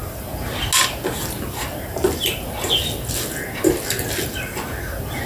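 Fingers mixing rice in a steel plate: faint soft squishing with light clicks against the metal, and one sharper click about a second in.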